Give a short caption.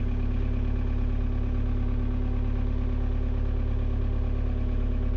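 Forklift running steadily with a strong hum and low rumble.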